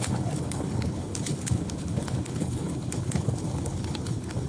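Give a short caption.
Wood fire crackling in a fireplace.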